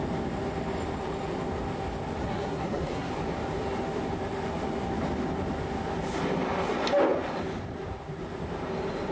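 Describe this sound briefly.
Diesel-electric locomotive running along the line, heard from the cab: steady engine and wheel-on-rail noise with a constant hum.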